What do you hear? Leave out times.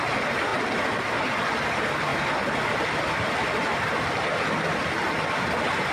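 Flooded river rushing in a fast, strong current.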